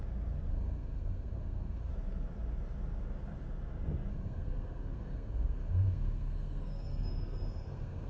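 Steady low rumble of a car's engine and tyres heard from inside the cabin while driving in city traffic, with a few sharp clicks near the end.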